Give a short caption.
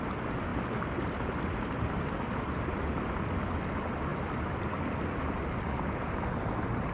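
Steady, even rushing noise without a break.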